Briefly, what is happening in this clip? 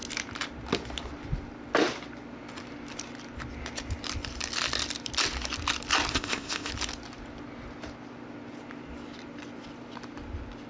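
Trading-card pack wrappers and box packaging being torn open and crinkled by hand in three bursts, with a few sharp clicks in between.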